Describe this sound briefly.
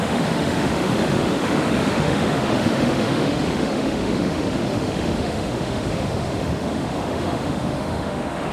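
Ocean surf breaking on a sandy beach.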